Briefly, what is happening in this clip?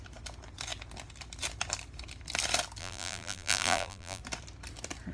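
Foil wrapper of a Panini Prizm basketball card pack crinkling and tearing as it is opened by hand. It makes a run of small crackles.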